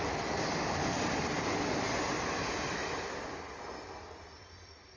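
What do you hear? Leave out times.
Express passenger train hauled by a WAP-4 electric locomotive, with a rake of blue ICF coaches, passing at speed close by.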